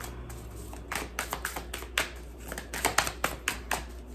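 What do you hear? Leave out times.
Tarot cards being handled and shuffled.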